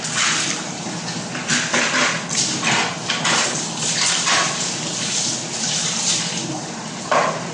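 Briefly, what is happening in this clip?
Close eating sounds of someone eating fish and rice by hand: chewing, lip-smacking and sucking meat off tuna-head bones, with scattered sharper clicks and knocks from the plate. There is a steady hiss underneath.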